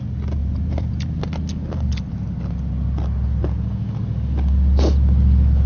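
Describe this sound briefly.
Close chewing and crunching of crispy fried danggit (dried rabbitfish) eaten by hand.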